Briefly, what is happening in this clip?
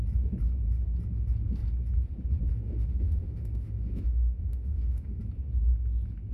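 Mugunghwa-ho passenger train running along the track: a steady low rumble of wheels on rails, with occasional short knocks.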